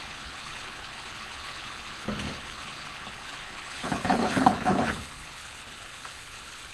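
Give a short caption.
Steady frying sizzle from a pan in a restaurant kitchen while sauce is being made.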